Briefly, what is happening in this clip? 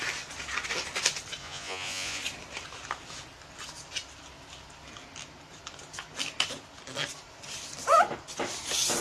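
A sheet of paper being folded and creased by hand on a wooden bench: intermittent soft rustles, crinkles and light taps of paper and fingers against the wood.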